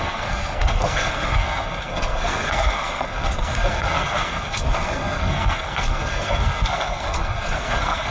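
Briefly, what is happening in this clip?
River water rushing past a raft, with wind buffeting the microphone in uneven gusts.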